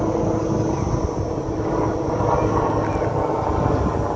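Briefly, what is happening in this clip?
Helicopter flying high overhead: a steady, distant drone of its engine and rotor over a low rumble.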